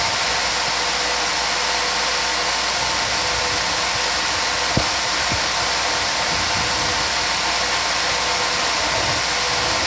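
Steady hiss with a faint steady hum from the ROV control room's audio feed, and one sharp click about four and a half seconds in.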